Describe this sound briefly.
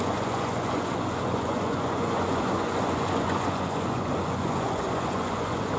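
Seawater washing and lapping at a rocky shore: a steady, even rush with no distinct splashes.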